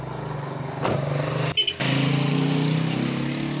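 A car engine running steadily at idle after its loose battery terminal was tightened, with a sharp click about a second in and a short knock just before two seconds, after which the running sound is louder.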